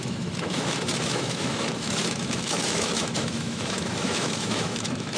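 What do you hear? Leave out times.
Heavy rain pelting the car's roof and windshield in a severe thunderstorm, heard from inside the car as a dense, continuous patter of impacts, with a steady low hum underneath.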